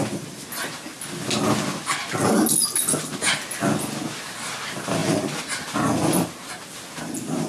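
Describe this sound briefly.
Jack Russell terrier growling in repeated short bursts while jumping and tugging at a tug toy.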